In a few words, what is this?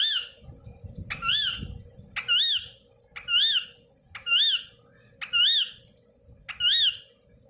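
parakeet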